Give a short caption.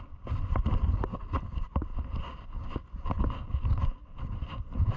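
Wind gusting on the microphone in a low rumble.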